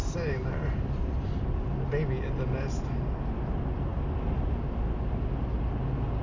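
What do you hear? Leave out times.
Steady road and engine rumble of a vehicle driving at road speed, heard from inside the cabin.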